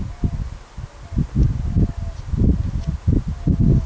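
A carving knife cutting a small wooden figure held in the hand: soft, irregular low scrapes and bumps, with a few faint short squeaks.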